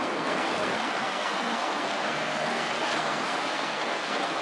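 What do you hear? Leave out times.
River water rushing, a steady even noise.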